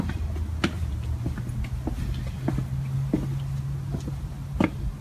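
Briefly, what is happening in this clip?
Footsteps on a concrete walkway.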